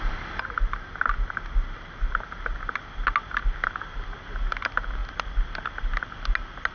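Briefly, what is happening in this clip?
Footsteps on a rain-soaked pavement.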